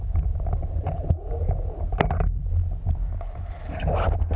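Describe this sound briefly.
Muffled underwater rumble of water moving around the camera, with scattered sharp clicks and knocks.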